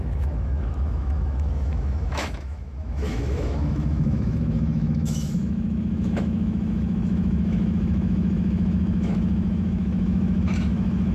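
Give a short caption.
Diesel-electric locomotive engine running with a loud, steady low drone while the locomotive rolls slowly along the track.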